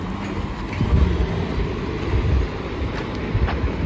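Wind buffeting the microphone in uneven low gusts, strongest about a second in, over faint outdoor street ambience.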